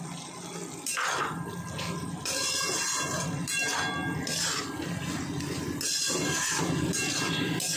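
A metal spatula scraping and knocking against a metal kadai as chicken pieces and vegetables are stirred, in separate strokes about every second.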